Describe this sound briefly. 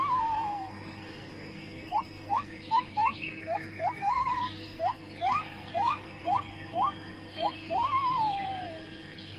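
Animal calls in a nature ambience.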